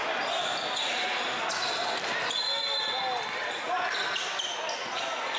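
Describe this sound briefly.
Basketball being dribbled on a hardwood gym floor, amid the steady hubbub of many overlapping voices from players and spectators echoing in a large hall.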